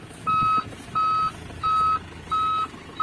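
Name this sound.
reversing alarm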